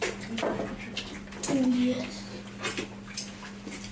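Mouth and eating sounds of people eating with their hands: scattered short clicks and smacks, with a brief low hummed 'mm' about two seconds in, over a faint steady hum.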